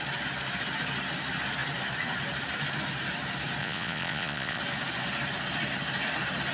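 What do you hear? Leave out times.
CLAAS Crop Tiger 40 combine harvester running steadily at work harvesting mustard, its engine and threshing machinery making a continuous hum.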